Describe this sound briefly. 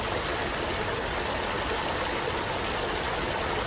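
Steady rushing water of a waterfall.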